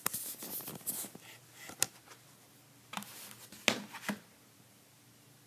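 Hands handling the phone that is recording: scattered clicks, knocks and rubs close to the microphone, stopping about four and a half seconds in.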